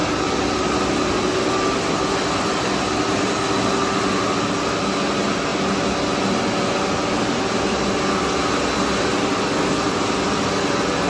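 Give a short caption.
Steady drone of a running cast stretch-film production line: machine noise with a few constant hum tones, unbroken throughout.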